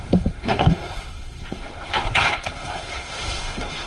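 A few dull knocks, the loudest about a second in, then a short scrape a little after two seconds: objects being handled and moved.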